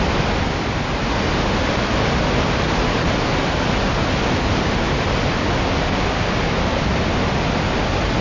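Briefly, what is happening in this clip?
Steady loud rush of the St. Louis River's whitewater rapids below Thompson Dam, churning over rock ledges.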